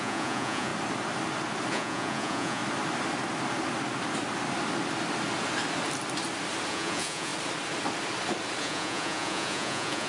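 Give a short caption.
Steady noise of a commercial kitchen's wok burners and exhaust hood fans running, with a few faint clinks.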